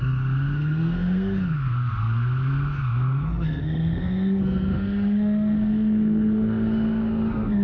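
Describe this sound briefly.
Nissan 240SX's turbocharged SR20DET engine heard from inside the cabin while drifting on track.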